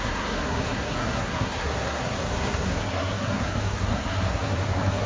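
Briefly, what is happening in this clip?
Steady low hum with an even hiss underneath, unchanging throughout: continuous background noise.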